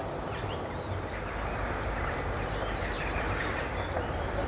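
Outdoor ambience: a steady low hiss of background noise with faint, scattered bird chirps.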